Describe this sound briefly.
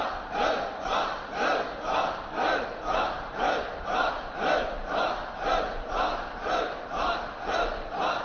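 Group of men chanting in unison in Sikh kirtan simran.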